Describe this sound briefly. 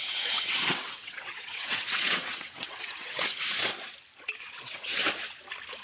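Irregular splashing and sloshing in shallow muddy water, from snakehead fish thrashing and being grabbed by hand.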